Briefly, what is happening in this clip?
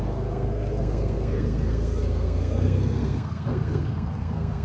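A nearby vehicle's engine running with a steady low rumble.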